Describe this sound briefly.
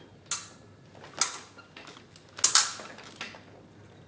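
Sabre blades striking each other in a handful of sharp metallic clashes.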